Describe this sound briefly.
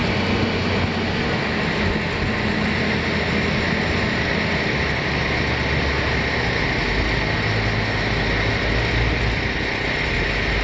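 Ferry boat's engine running steadily, heard from its open deck with a constant rush of wind and water noise.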